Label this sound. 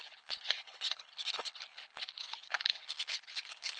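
leather sheath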